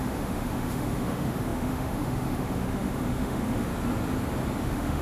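Steady drone of a truck-mounted crane's engine and hydraulics running while it hoists a slung load, with a low, even hum.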